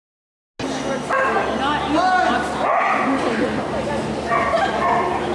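A dog barking and yipping, with people's voices behind it, starting abruptly about half a second in.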